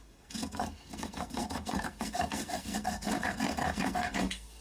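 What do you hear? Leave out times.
Quick, rhythmic scratching strokes of a marker tracing an outline on a wooden block, thinning to single strokes.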